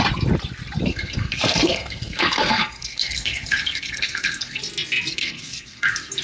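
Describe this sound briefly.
Water poured from a steel bowl into a steel bucket, about eight splashing pours one after another, over a tap running in a thin stream into a steel basin.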